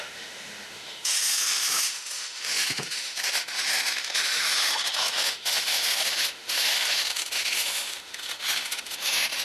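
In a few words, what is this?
aluminium foil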